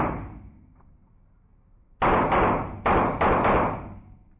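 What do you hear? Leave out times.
A shot-timer start beep.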